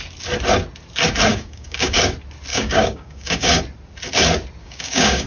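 Kitchen knife chopping fresh parsley on a plastic cutting mat over a wooden board: a steady run of short scraping chops, about two a second, stopping just before the end.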